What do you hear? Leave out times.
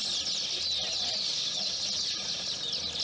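A colony of baya weavers chattering and chirping around their hanging nests: a dense, continuous twittering of many birds at once.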